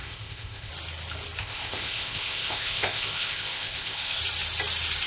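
Potato slices sizzling in hot oil in a nonstick kadhai while being stirred and turned with a spatula. The sizzle grows louder about two seconds in, with a few light taps of the spatula against the pan.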